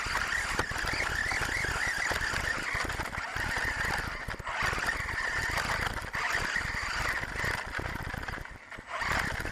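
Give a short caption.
HPI Savage XS Flux's brushless electric motor and geared drivetrain whining at speed as the truck drives over grass, heard from a camera mounted on the truck. The whine dips out briefly a few times.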